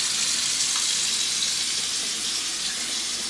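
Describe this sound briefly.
Oil sizzling steadily in a hot frying pan for pancakes.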